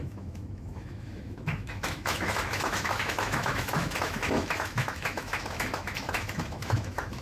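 Audience applauding. The clapping starts about one and a half seconds in, swells, then thins out near the end.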